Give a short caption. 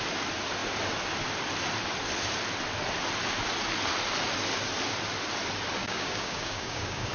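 Boat under way: a steady rush of water and wind noise.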